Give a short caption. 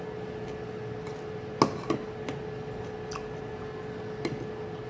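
Eating at a table: a few sharp clinks of a fork against a ceramic plate.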